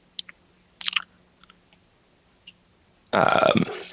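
A few faint, short clicks in the first half, then a man's hesitant "um" near the end.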